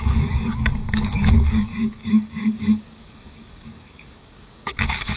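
Tamiya Bullhead RC monster truck crawling through tall grass on nearly flat batteries: its electric motors and gearboxes hum low while grass stalks tick and brush against the body, and it goes quiet about three seconds in. Near the end come loud knocks and rustling close to the microphone.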